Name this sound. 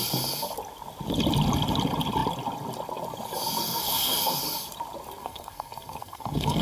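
scuba regulator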